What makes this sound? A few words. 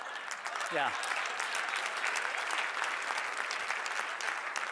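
applause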